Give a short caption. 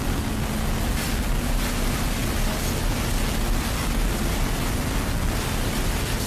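Loud, steady wash of rumbling noise, heaviest in the bass, with a faint low hum held through it: a noise or drone passage of an experimental track.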